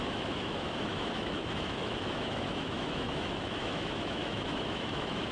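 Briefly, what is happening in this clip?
Rushing whitewater of a fast, rocky forest creek running over boulders, a steady, unbroken roar of water.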